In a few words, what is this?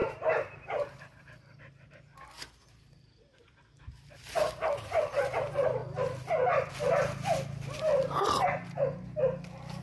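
dog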